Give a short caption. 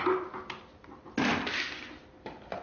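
Hand-work on a motorcycle fuel tank's fittings: irregular sharp clicks, taps and clatters of a tool and the fuel cap parts being taken off, about a dozen knocks, some ringing briefly.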